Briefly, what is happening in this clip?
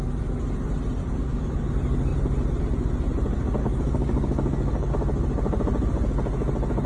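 Robinson R44 helicopter in flight, heard from inside the cockpit: its piston engine and rotors make a steady, loud drone that stays even throughout.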